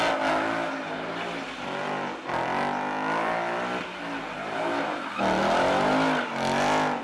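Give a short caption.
A car engine revving hard, its pitch rising and falling again and again, while the tires squeal in a sustained skid. This is the sound of a burnout or donut.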